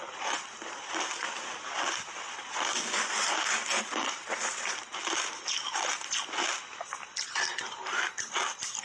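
Close-up crunching and chewing of mouthfuls of shaved ice coated in matcha powder, a fast, irregular run of sharp cracks. Partway through, a spoon digs into the ice in the tray.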